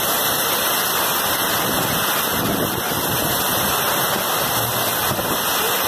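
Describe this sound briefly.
Heavy rainstorm downpour: a dense, steady rush of pouring rain.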